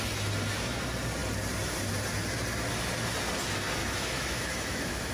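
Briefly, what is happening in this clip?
Steady low engine hum under constant background noise.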